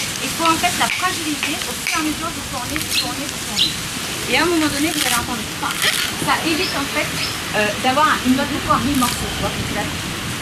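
Coconut husk being pried apart on a pointed stake, with sharp cracks and tearing of the fibrous husk every second or so. Voices talk in the background.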